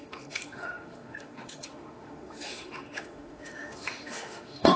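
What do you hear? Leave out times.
Dishes and cutlery clinking as people eat, with many small taps and clicks of utensils on bowls and plates.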